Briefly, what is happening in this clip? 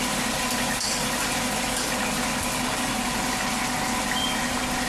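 Beef steaks frying in hot oil in a pan half-covered by a metal sheet pan, with steady sizzling and spattering over a faint steady hum.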